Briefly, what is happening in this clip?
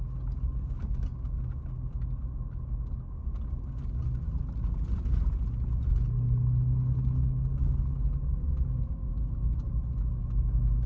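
Cabin noise of a Toyota 4Runner TRD Pro driving a rough dirt track: the 4.0-litre V6 runs steadily under a constant low rumble from the tyres and road. Light rattles and clicks come from the interior over the bumps.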